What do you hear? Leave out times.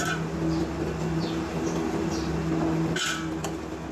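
Metal tongs clinking on a gas stove's wire grate and steel bowl as lit charcoal lumps are lifted off the burner and dropped into the bowl.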